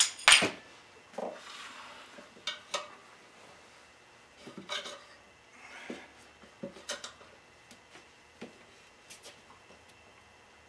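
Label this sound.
tire iron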